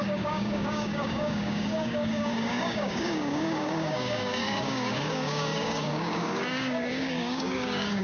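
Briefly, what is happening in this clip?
Autocross touring-class race car engines running hard on a dirt track. They rev up and fall back again and again as the cars accelerate and back off for the corners.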